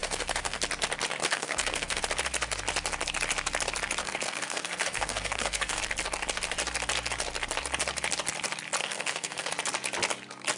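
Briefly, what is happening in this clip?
Ice rattling fast and hard inside a metal cocktail shaker as a cocktail is shaken with ice.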